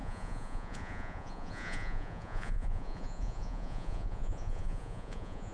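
Steady low rumble from wind on the microphone during an outdoor walk, with two short bird calls about a half and one and a half seconds in.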